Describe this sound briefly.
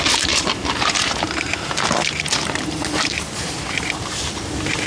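A large carp being handled in a fabric carp cradle: irregular slaps, knocks and rustles of the fish and the cradle material.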